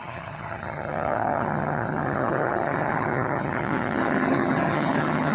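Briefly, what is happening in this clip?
Twin-engine jet airliner passing low overhead.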